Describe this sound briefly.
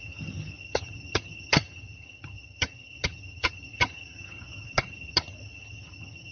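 A machete chopping away the husk of a red tender coconut on a stone.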